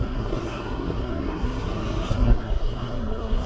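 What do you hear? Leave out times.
A small boat's motor running at a steady speed, with water rushing past and slapping against the hull in irregular splashes.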